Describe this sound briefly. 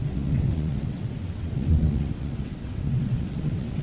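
Thunderstorm: low rolling thunder rumbling in waves over a steady hiss of rain.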